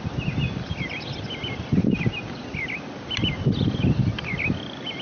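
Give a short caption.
Small birds chirping over and over, with several sudden gusts of wind buffeting the microphone.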